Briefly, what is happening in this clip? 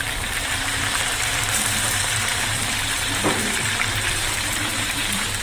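Fish deep-frying in hot oil in a steel wok: a steady sizzle.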